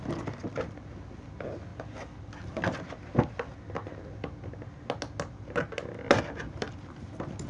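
Hands working at a doll's cardboard-and-plastic packaging, freeing the thread that holds the doll's cape to the backing card: scattered rustles, scrapes and small clicks, with a run of sharper clicks about five to six seconds in.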